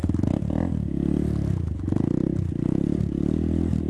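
A 2017 Honda Grom's 125 cc single-cylinder engine revved up and dropped back about four or five times in a row, the rear wheel spinning on snow in attempted donuts.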